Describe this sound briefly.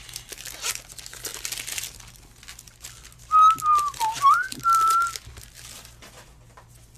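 Crinkling of a Topps card pack's wrapper being handled and opened, with cards shuffled through by hand.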